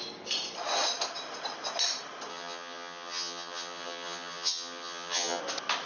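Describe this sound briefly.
Square steel tubing and locking clamps clinking and knocking against a perforated steel welding table as the pieces are positioned and clamped.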